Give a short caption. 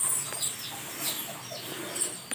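Small birds chirping: many quick, short, falling chirps, faint and repeated throughout.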